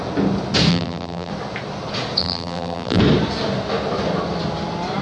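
A bowling ball, a Hammer Vibe, drops onto the lane with one sharp thud about three seconds in and rolls on with a low rumble, amid the scattered knocks and clatter of a bowling alley.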